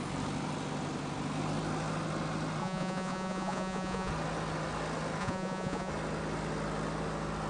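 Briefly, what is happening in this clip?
JCB 3DX backhoe loader's diesel engine running as the machine works, its revs rising and falling several times.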